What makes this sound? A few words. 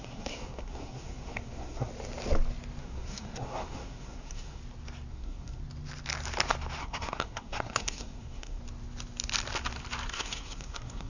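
paper pages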